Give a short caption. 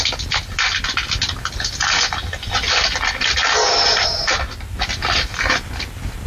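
Foil wrapper of a Pokémon booster pack being torn open and crinkled by hand.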